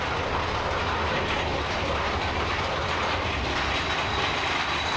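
Big Thunder Mountain Railroad mine-train roller coaster rolling through a rock tunnel: a steady, loud rumble and clatter of the train's wheels on the track.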